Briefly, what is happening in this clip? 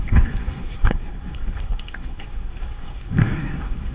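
Seawater sloshing and splashing around an action camera at the sea surface.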